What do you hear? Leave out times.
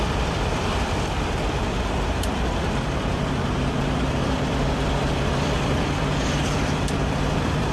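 1995 Pontiac Firebird Trans Am's 5.7-litre LT1 V8 running steadily at highway cruising speed, a continuous low drone mixed with tyre and wind noise, heard from inside the cabin.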